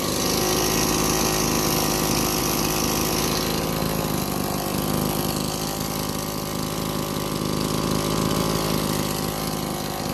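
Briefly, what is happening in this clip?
Weed Eater 609 string trimmer's small two-stroke engine running.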